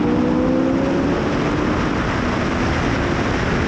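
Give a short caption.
Onboard sound of the Lotus 79 Formula 1 car's Cosworth DFV V8 engine running hard on track. The engine note climbs and drops repeatedly with throttle and gear changes.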